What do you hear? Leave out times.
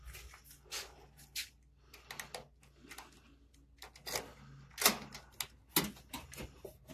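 Sharp clicks and knocks of a metal post office box being handled and opened.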